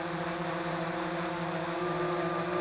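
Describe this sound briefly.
XK X380 quadcopter's brushless motors and propellers whirring steadily in flight, heard from the craft's own camera, with several tones whose pitches shift slightly as the motors change speed.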